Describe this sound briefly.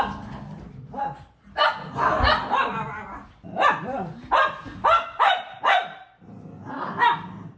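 Cavalier King Charles spaniels barking excitedly in quick bursts of several barks, with short pauses between: play barking, the dogs worked up by a peekaboo game.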